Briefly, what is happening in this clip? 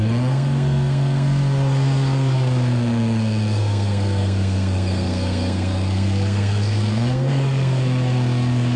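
Diesel engines of heavily loaded cargo trucks labouring up a steep grade.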